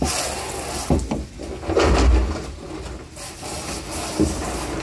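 Garden hose spray nozzle hissing as water sprays into a blue plastic drum, rinsing bleach out of it. The spray eases off a little past the halfway point. Several hollow knocks and low thumps come from the drum being handled, the loudest about two seconds in.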